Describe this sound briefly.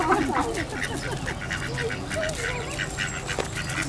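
Mute swan cygnets peeping: a steady stream of short, high calls.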